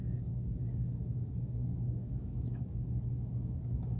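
Steady low background hum of the room, with a few faint small ticks as cotton fabric patches are handled on a wooden table.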